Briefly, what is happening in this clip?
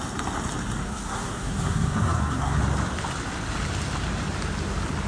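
Steady rain falling, with a Chevrolet Spark hatchback driving off across wet ground, its tyres hissing on the wet surface.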